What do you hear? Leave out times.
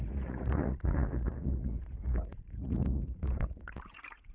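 Water sloshing, gurgling and bubbling from a swimmer's arm strokes, heard muffled from under the water, in irregular thumps and rushes.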